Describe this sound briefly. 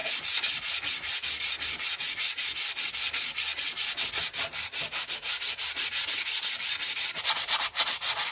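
Hand-sanding a steel axe head with abrasive paper: a rasping hiss in quick, even back-and-forth strokes, with three short pauses.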